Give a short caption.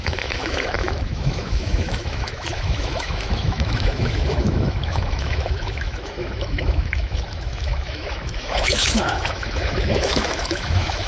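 Wind buffeting the microphone over steady outdoor water noise at a riverbank.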